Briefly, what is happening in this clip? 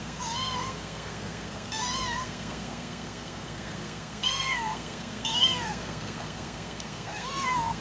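20-day-old kitten mewing.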